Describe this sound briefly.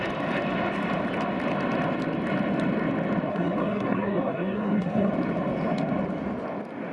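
Avro Vulcan's four Bristol Olympus jet engines together with the Red Arrows' Hawk jets flying past in formation.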